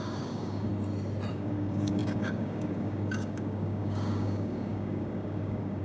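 Pieces of a broken plate clinking and scraping as they are gathered from a wooden floor by hand: a few sharp clinks in the middle, with brief brushing sounds near the start and about three and a half seconds in, over a steady low hum.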